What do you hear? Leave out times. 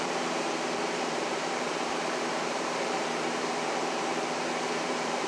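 Steady drone of a light airplane's piston engine and propeller heard inside the cockpit in flight: a constant hum of several even tones over a wide rush of air noise.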